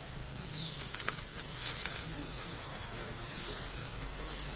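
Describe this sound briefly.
Insects in forest making a steady high-pitched drone.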